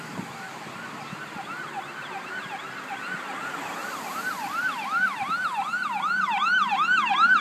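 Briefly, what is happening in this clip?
Sirens of two fire engines on an emergency call, coming closer and growing loud.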